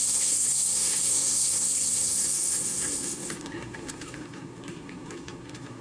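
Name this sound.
water fountain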